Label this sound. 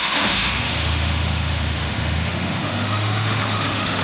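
V8 engine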